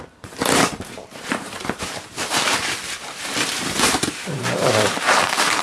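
Bubble wrap crinkling and cardboard rustling as hands dig into a packed box, in an uneven run of scrunches and rustles.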